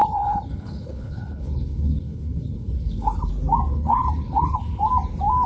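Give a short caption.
Zebra dove (Thai-bred perkutut bangkok) cooing in four phrases. Each phrase is a quick run of repeated notes that ends in a longer drawn-out note.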